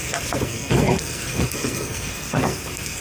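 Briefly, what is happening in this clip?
Diced yam, mushrooms and dried prawns frying in a wok with a steady light sizzle. A wooden spatula scrapes and knocks against the metal wok several times as the food is stirred.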